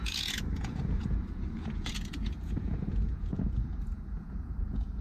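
Handling noise inside a car while a windshield is worked on with a hand tool: a short rustle about half a second in, then scattered light clicks and taps over a low rumble.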